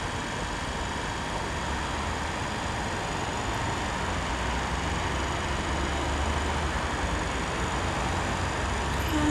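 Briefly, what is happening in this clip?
A steady low engine rumble.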